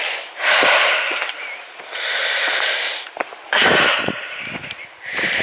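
A man breathing hard close to the microphone while walking a steep hillside path, a run of noisy breaths in and out about a second or so apart, the loudest breath about four seconds in.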